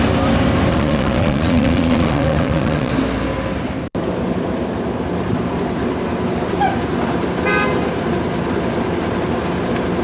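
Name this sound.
train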